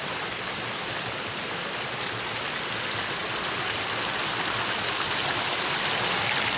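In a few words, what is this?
river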